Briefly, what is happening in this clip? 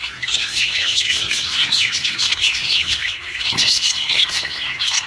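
A colony of budgerigars (parakeets) calling together: a constant, dense chatter of many overlapping chirps and squawks.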